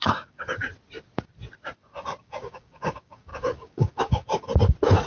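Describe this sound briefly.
A man's breathing and mouth noises close to the microphone.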